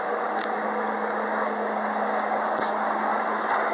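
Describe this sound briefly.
Hydro-jet flyboard in flight: steady rushing hiss of the water jets blasting from under the board, over the hum of the engine that pumps water up its hose.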